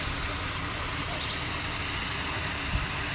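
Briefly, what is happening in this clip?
Steady outdoor background noise: an even rushing hiss with a constant high-pitched drone over it, and no distinct events.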